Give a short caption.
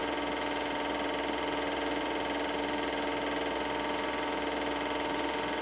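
Super 8 film projector running: a steady mechanical hum and whir from its motor and film mechanism, unchanging in pitch and level.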